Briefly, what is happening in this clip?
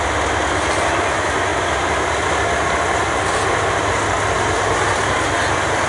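Norfolk Southern diesel locomotive running steadily as it creeps past at low speed, a continuous low engine rumble.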